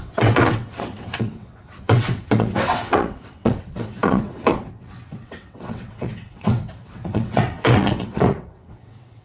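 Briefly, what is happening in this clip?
Irregular metallic clunks and knocks as a front strut-and-spring assembly is dropped from its strut tower and worked out of the wheel well.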